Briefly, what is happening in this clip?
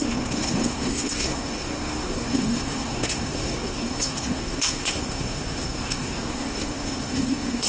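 Balisong (butterfly knife) being flipped: irregular sharp metallic clicks and clacks as the handles swing around the blade and snap together.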